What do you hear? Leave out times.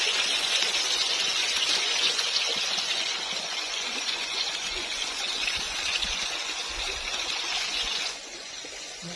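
Hot oil sizzling steadily around squirrel meat frying in a wok.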